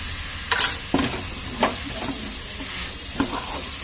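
A wooden spatula stirs and scrapes a thick coconut and khoya mixture around a nonstick kadhai, in irregular strokes over a faint steady hiss, with one sharp knock a little under a second in.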